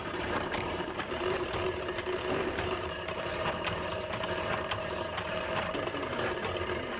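Reciprocating power hacksaw running, its blade frame sliding back and forth in a steady, rhythmic mechanical clatter.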